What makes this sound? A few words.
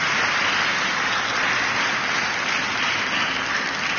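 applause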